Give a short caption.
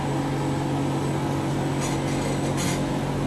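Steady low machine hum of an automated robotic circuit-board handling cell, with a few brief faint hisses.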